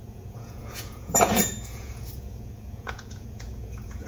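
Small metal parts and hand tools clinking and clicking while a toggle switch is fitted onto a metal mounting plate and tightened with pliers, with one louder metallic clatter about one and a half seconds in.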